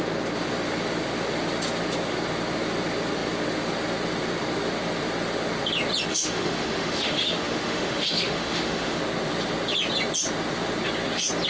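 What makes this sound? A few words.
bird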